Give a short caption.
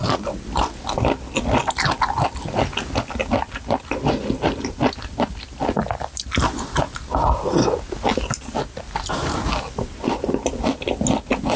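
Close-miked chewing of malatang, with many quick, wet mouth clicks from bite to bite.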